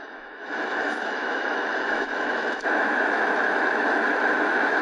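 Medium-wave static hissing from the Prunus J-15 portable radio's speaker as the AM dial is tuned between stations, with no station coming through. The hiss gets louder about a second in.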